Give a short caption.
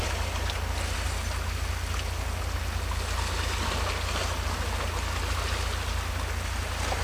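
Steady low rumble under a faint, even hiss of wind and water, with no change in level.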